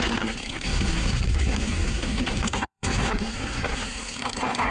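Mountain bike descending a dirt forest trail: a steady rumble of tyres on dirt with the bike rattling, over a low buffeting on the camera microphone. The sound cuts out briefly about three seconds in.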